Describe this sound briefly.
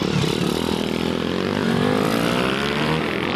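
Performance car engines revving hard as cars pull away one after another.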